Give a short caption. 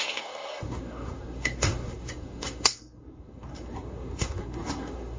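Scattered light clicks and taps of hands working at the pad pins of a brake caliper on a workbench.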